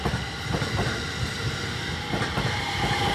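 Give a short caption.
JR West 321 series electric train accelerating away, its Toshiba VVVF inverter and traction motors whining in steady tones over wheels clicking across rail joints.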